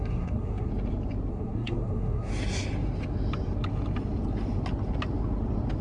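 Steady low rumble of idling car engines and street traffic heard from inside a parked car, with small clicks of chewing and chopsticks against a plastic bowl, and a brief hiss about two and a half seconds in.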